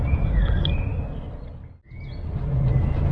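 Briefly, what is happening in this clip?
Small birds chirping and calling in woodland over a low, steady background rumble.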